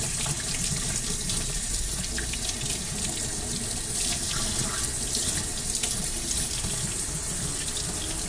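Kitchen faucet running steadily into a stainless steel sink, the stream splashing over a whole snapper as it is rinsed by hand.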